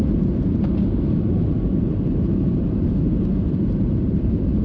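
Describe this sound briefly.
Cabin noise of a Boeing 737 MAX 8 at takeoff: a loud, steady low rumble of its CFM LEAP-1B engines and rushing air, heard from a window seat.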